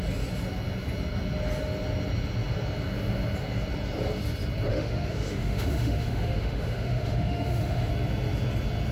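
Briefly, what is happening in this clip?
Thameslink Class 700 electric train running, heard from inside the carriage.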